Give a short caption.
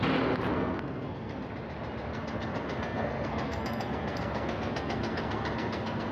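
Steady wind rumble buffeting the microphone on an open sea jetty.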